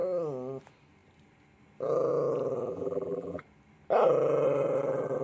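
A Lhasa Apso "talking": one drawn-out vocal sound that wobbles and falls in pitch and ends under a second in, then two longer, steadier ones of about a second and a half and two seconds.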